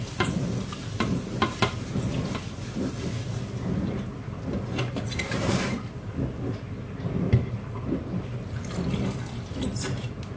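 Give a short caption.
Water splashing and sloshing as rice is swished by hand in a plastic bowl of rinse water, and the cloudy rice water is poured into a glass jar of cut spider-flower greens, which starts the greens fermenting as a pickle. A steady low hum runs underneath.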